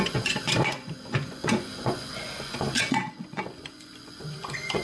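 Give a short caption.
Stainless steel pressure cooker being handled, its lid fitted and closed.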